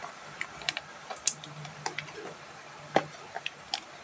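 Small cardboard box being handled and opened by hand: irregular light clicks and taps as the flaps are pulled and the box is turned, over a faint steady low hum.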